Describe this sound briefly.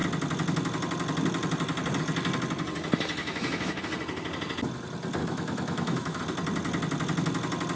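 An engine-like motor running steadily.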